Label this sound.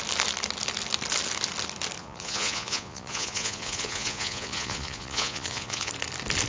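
plastic bag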